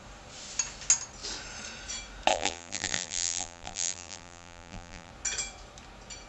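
Small ingredient containers and their caps being handled and opened over a mixing bowl: a cluster of clicks and knocks, loudest about two and a half seconds in, and a few more clicks about five and a half seconds in.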